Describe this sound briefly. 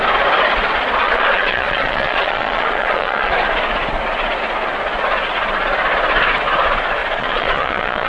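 Steam locomotive 60163 Tornado, a three-cylinder Peppercorn A1 Pacific, climbing Shap with a passenger train: a steady rush of locomotive and train noise that swells and eases a little.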